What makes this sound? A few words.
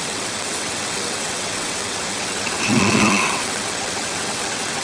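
voice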